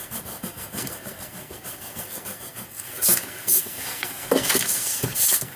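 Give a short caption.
Pencil sketching on sketchbook paper: a steady run of faint scratchy strokes.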